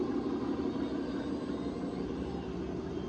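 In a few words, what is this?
RC vehicle motor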